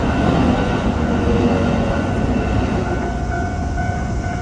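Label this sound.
level crossing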